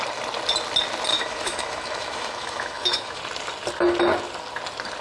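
Pan of peeled tomatoes and onion sizzling in hot oil, just after the tomatoes went in, stirred with a spoon. A few light clicks, and two louder knocks about four seconds in.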